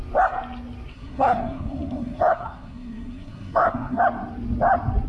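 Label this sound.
dog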